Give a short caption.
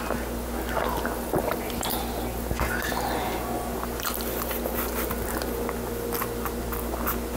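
A person chewing food close to the microphone.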